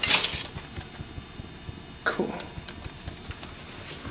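Steady camcorder hiss with faint handling bumps, a brief rustle just after the start and a short falling squeak about two seconds in.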